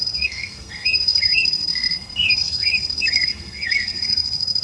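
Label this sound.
thrush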